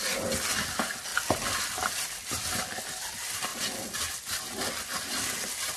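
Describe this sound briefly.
Raw chicken wings being mixed by hand, in a thin plastic glove, through a thick ketchup-based marinade in a bowl: continuous wet squishing and plastic rustle, with many small crackles.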